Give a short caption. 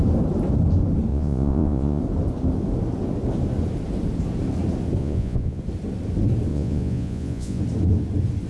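Thunderstorm with steady heavy rain.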